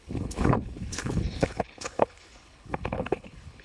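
Footsteps on leaf-strewn grass, an irregular run of short knocks and rustles, mixed with the bumps of a handheld phone being swung about.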